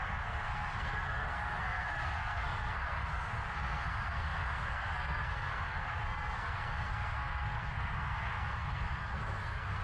Manheim, motorway - drone of the A4
sonic energy (and violence) of the A4 motorway near village Manheim. The motorway will be moved 3km south because the nearby opencast mine Tagebau Hambach requires the area, including the village. as of today, the new Autobahn is build already and seems functional soon.
(Sony PCM D50, DPA4060)